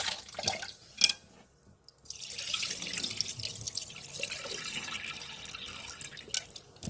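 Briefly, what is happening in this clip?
Tap water running into a metal pot of rice as the rice is rinsed before cooking.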